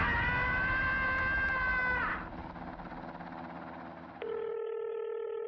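An explosion's low rumble, with a man's high, held scream over it for about two seconds. About four seconds in, a steady telephone tone starts.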